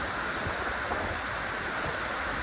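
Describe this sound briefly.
Steady rush of flowing river water, with gusts of wind buffeting the microphone.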